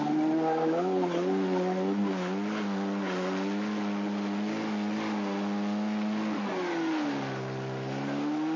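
A car engine held at high revs as it labours up a muddy trials hill, the rear wheels spinning in the mud. The pitch wavers at first, holds steady, then drops about six and a half seconds in and climbs back up.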